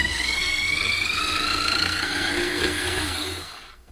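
Cheap cordless electric screwdriver running in reverse, backing a screw out of a pressure-treated 2x4 stud. The motor and gearbox whine starts suddenly, rises gradually in pitch, then stops about four seconds in.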